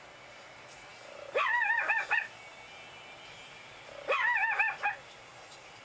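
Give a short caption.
Chihuahua puppy howling, played through a laptop's speakers.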